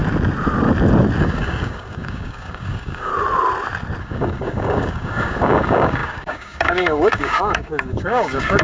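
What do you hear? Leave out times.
Mountain bike rattling and clattering over a rocky trail at speed, with wind buffeting the camera microphone and irregular knocks from the wheels striking rocks.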